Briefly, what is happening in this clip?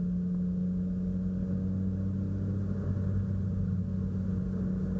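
BMW E36 328i's straight-six engine heard from inside the cabin while driving.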